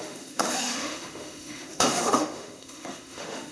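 Perforated steel skimmer scraping and clattering against a kadai as it stirs chopped almonds frying in ghee. Three strokes come about a second and a half apart.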